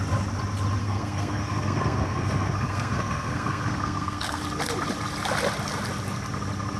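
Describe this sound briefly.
A small engine running steadily with an even hum.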